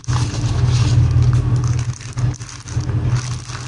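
Paper booklets in a plastic sleeve being handled and flipped through, with rustling and crinkling and a few short scrapes, over a steady low hum.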